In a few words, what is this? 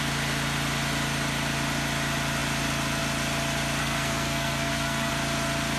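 loader engine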